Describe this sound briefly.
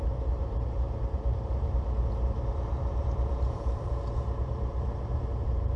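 Steady low drone of a 2015 Volvo 670 semi truck cruising on the highway: engine and tire noise as heard inside the cab.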